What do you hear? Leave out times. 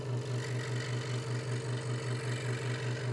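Hegner Multicut 2S scroll saw running at a steady speed, its blade stroking up and down through a thin wooden board. A steady hum with a fast, even pulse, and a rasping cutting sound that comes and goes as the wood is fed and turned into the blade.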